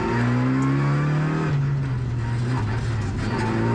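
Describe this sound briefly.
Renault Clio Rally5's turbocharged four-cylinder engine, heard from inside the cabin, pulled hard through the gears.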